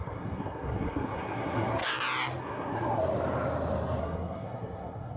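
Heavy truck driving past close by: engine and tyre noise swells as it approaches and eases off as it pulls away. A brief, very loud blast comes about halfway through.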